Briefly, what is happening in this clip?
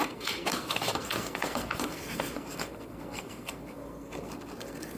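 Scissors cutting out a paper blouse pattern: runs of quick snips with a few short pauses.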